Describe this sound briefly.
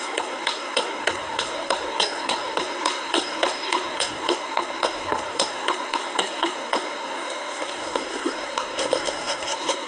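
Small hatchet chopping away the outside of a birch kuksa blank held against a log.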